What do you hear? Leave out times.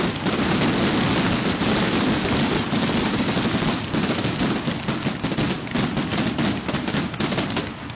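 A fireworks display: a dense, continuous barrage of crackling and popping shells going off in rapid succession.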